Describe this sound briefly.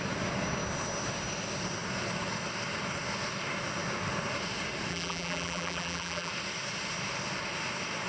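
A-10 Thunderbolt II's twin General Electric TF34 turbofan engines running on the ground, a steady high whine over jet rush.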